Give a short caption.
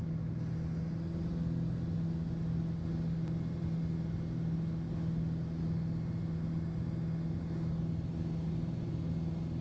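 Steady cabin drone of the Cessna 340's twin turbocharged six-cylinder piston engines and propellers on landing approach, a loud low hum.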